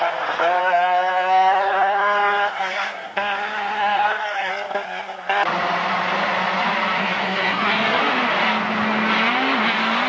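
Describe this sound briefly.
Rally car engines revving hard as the cars drive past one after another, the pitch climbing and dropping again and again with throttle and gear changes. The sound breaks off abruptly a few times as the footage cuts from one car to the next.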